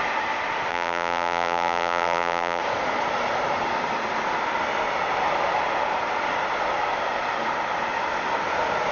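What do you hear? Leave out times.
Freight train of tank wagons rolling past: a steady rush of wheels on rail.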